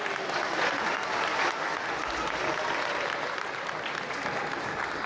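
Audience applauding, with sharp individual claps standing out over the crowd; the clapping thins out and grows quieter toward the end, with voices talking underneath.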